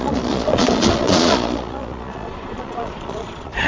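Kids' mountain bikes setting off from a wooden start platform, with faint voices around them. A short, loud rush of noise comes about a second in.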